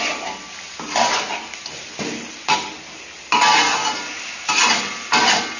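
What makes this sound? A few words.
wok stirring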